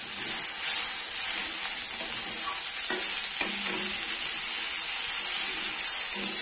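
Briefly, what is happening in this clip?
Chopped bitter greens and vegetable pieces sizzling in a kadai with a steady hiss, stirred by a metal spatula that scrapes the pan now and then.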